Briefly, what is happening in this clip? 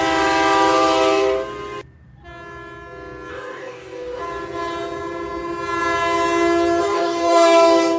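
Semi trucks' air horns blowing chords.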